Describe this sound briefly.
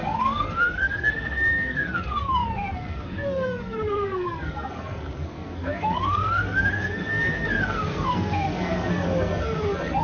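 Police siren wailing.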